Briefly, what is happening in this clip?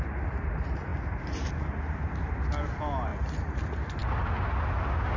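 A golf club striking the ball on a tee shot.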